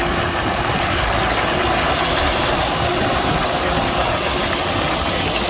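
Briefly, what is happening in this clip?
Diesel engines of a Cat hydraulic excavator and a loaded Hyundai dump truck running.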